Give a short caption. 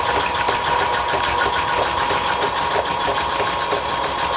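Circa-1923 Brunner belt-driven air compressor, turned by its Westinghouse electric motor through a flat belt, running steadily and pumping up pressure with a rapid, even pulse of its strokes; nice and quiet.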